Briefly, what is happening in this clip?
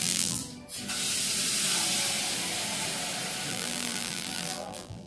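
Water running hard in a steady hiss, in two stretches.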